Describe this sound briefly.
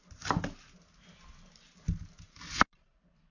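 A kitchen knife slicing onion on a thick wooden cutting board.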